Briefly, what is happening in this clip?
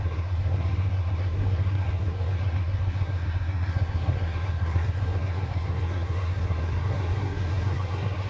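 GE AC44i diesel-electric locomotive hauling a double-stack container train past at close range: a loud, steady, deep engine rumble as it approaches and goes by.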